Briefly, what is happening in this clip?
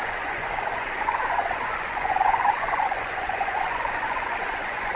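A large flock of sandhill cranes calling: a steady chorus of rolling, rattling calls.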